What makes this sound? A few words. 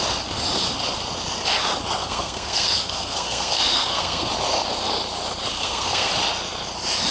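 snow scraping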